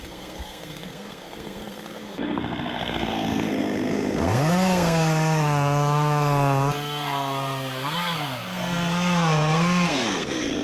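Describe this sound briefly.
Stihl two-stroke chainsaw revving up and cutting through eucalyptus wood, its engine pitch dipping and recovering again and again as the chain bites under load. It comes in several stretches that break off abruptly.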